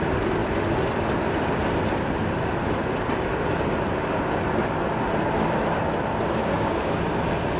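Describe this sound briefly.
Passenger train running slowly along a station platform: steady rolling noise of wheels on rail, heard from a coach window.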